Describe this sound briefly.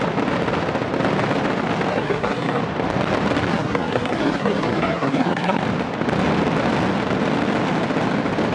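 Kerala temple-festival fireworks (vedikettu) going off in a dense, unbroken barrage, the bangs and crackles following so closely that they run together into one continuous din.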